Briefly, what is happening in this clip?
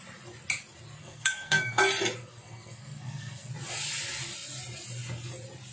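Wooden spatula knocking and scraping in a wok as a chili paste is stirred.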